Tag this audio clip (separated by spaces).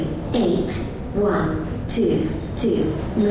Airport ambience environment field-recording people relaxing ttsvoice voice